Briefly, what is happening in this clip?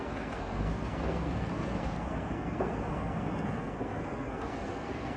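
Motorboat engines running with a steady low rumble over a constant hiss, with no real change in level.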